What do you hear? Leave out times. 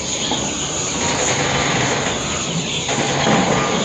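Steady high-pitched chirring of insects, with a few faint taps and rubbing from eggs being handled and wiped by hand.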